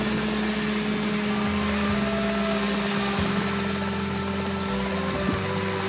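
AW 95 ultralight helicopter running steadily on the ground, its engine and turning rotors making a continuous, even drone.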